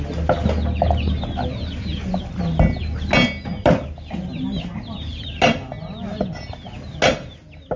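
Cleaver blade knocking on a wooden chopping board as garlic cloves are smashed: half a dozen sharp knocks, irregularly spaced, from about three seconds in. Chickens cluck and cheep in the background.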